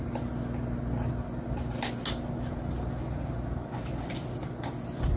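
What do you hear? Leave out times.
Kitchen shears snipping open a carton of cream: a few sharp clicks and snips.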